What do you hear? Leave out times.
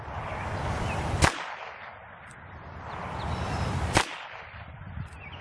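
Rossi Model 13 'Princess' .22 revolver fired single action with .22 Short rounds.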